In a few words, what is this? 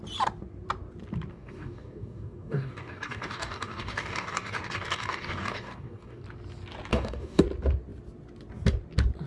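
blender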